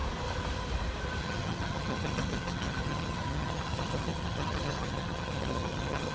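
Coal train's hopper cars rolling past close by: a steady rumble of steel wheels on rail, with a few clicks as wheels cross rail joints.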